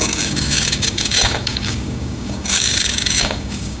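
Very sharp carving knife slicing shavings off a basswood block: two faint cuts, each a soft scraping hiss that ends in a small click as the blade leaves the wood.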